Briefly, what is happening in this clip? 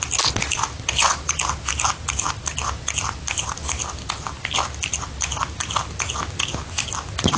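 Ringtail possum crunching and chewing cucumber: a quick run of small crisp crunches, with a few sharper cracks.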